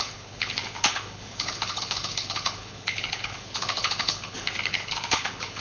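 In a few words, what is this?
keyboard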